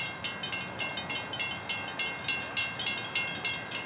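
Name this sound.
crossing bell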